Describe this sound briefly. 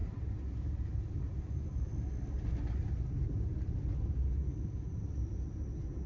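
Car driving along a road, heard from inside the cabin: a steady low rumble of engine and road noise.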